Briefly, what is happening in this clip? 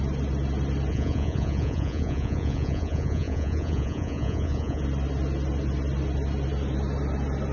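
Helicopter in flight heard from inside the cabin: a loud, steady drone of rotor and engine with a deep, unchanging hum.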